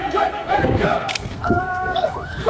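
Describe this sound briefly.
A crowd of young voices cheering and screaming, many high shouts overlapping.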